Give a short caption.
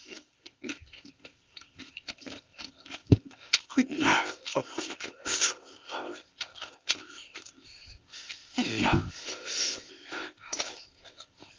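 A person biting into and chewing panipuri, the crisp hollow puri shells filled with spicy water, crunching and chewing with many irregular crackly clicks.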